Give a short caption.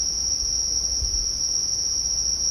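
Crickets chirping in a faint, steady, high-pitched chorus that never breaks, over a low background rumble.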